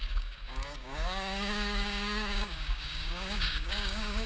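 KTM 65 two-stroke motocross bike engine under riding load: the revs climb and hold about half a second in, drop sharply near the middle, then climb and fall off again, with a heavy low rumble of wind on the microphone.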